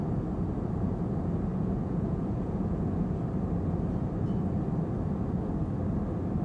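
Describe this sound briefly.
Steady, deep rushing drone of an airliner cabin in flight: jet engine and airflow noise heard from inside the cabin.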